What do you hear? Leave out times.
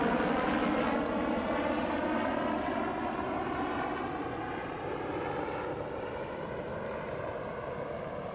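Aircraft flying over.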